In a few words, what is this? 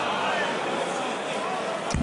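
darts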